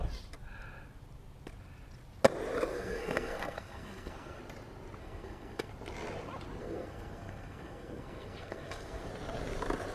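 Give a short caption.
Skateboard on a concrete bowl.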